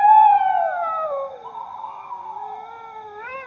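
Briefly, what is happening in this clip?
Dog howling: two long, wavering howls that each slide slowly downward in pitch.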